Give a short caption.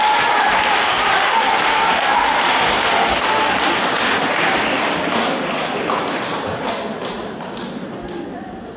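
Concert-hall audience applauding after the duet, a dense spread of hand claps with voices calling out in the crowd.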